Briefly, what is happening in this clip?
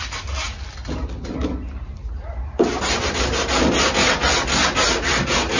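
Hand sanding of Duraglass filler on a steel truck door with a sanding block and sandpaper.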